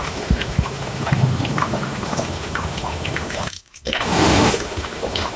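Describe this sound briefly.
Small rocky stream running over low cascades: a faint, even rush of water with many small splashes and drips. Low rumbles come and go.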